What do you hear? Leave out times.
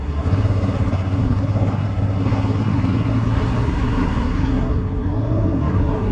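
Scattered small clicks and knocks.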